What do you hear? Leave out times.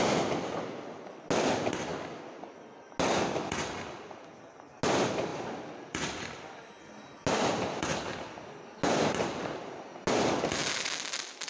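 A Winner brand 30-shot multicolour aerial firework cake firing in steady succession.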